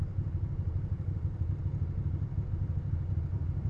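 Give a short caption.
2006 Ducati Monster 620's air-cooled L-twin engine idling steadily while the bike stands at a stop.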